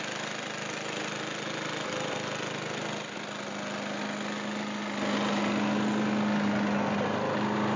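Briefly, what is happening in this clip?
Patriot Forester mulcher's 10 hp Tecumseh engine pull-started from cold on choke.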